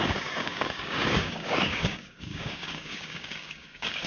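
Rustling and crinkling of a nylon stuff sack, with clothing and bedding rustling as someone shifts about, in uneven bursts.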